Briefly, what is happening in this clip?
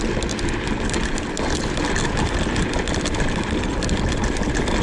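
Joyor Y6S electric scooter riding over a sandy forest dirt track: a steady rumble of tyres on rough ground, with scattered sharp knocks and rattles as it hits bumps.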